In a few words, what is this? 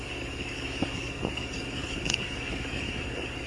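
boat engine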